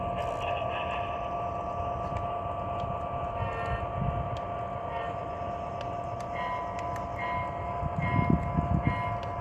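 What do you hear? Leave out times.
An O gauge model train running on its track.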